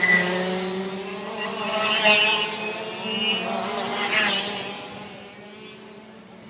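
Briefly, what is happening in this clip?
Two-stroke racing kart engines revving up and down as they run, their pitch rising and falling again and again.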